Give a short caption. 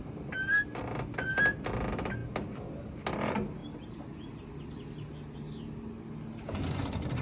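A lifted Jeep ZJ being winched onto a trailer.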